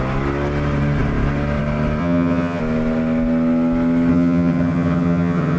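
Inflatable dinghy's outboard motor speeding up, its pitch rising over the first two seconds, then running at a steady pitch under way.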